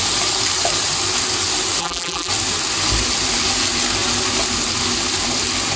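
Boiled chickpeas sizzling steadily in hot oil in a pan, just added for frying.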